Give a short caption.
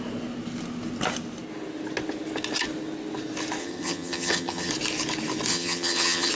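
Plastic spoons stirring thick Neruneru DIY candy paste in a plastic kit tray.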